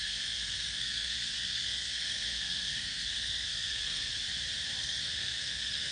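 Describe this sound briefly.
Steady, unbroken chorus of insects in the forest trees: a high shrill drone that holds at the same level throughout.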